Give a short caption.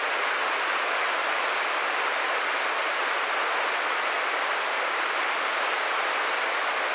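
Sandan Falls, a stepped waterfall, rushing steadily: white water pouring down a rocky channel in an even, unbroken hiss.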